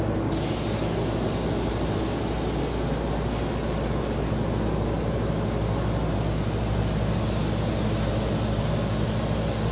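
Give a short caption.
Airbrush spraying paint onto a fabric dress.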